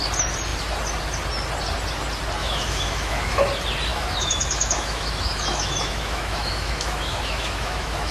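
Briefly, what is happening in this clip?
Small birds chirping on and off over a steady hiss.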